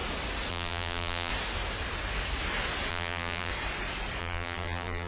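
Steady rushing noise of a huge wave breaking, with wind rumbling on the microphone underneath.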